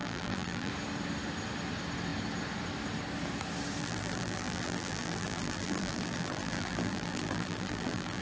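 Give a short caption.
A steady hum and rumble from a train at a platform in a large railway station, with a constant low drone and no distinct events.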